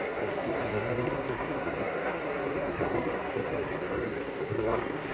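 060-DA (LDE2100) diesel-electric locomotive with its Sulzer V12 engine working steadily as it hauls a container freight train at low speed, a dense, even running noise. A few faint short squeaks come in about halfway through and near the end.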